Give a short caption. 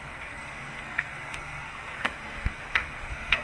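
Chunky plastic toy building bricks clicking and clacking as they are picked up, pressed together and set down on a wooden tabletop. The clicks are irregular and come singly.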